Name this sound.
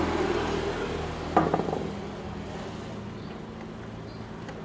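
vehicle engine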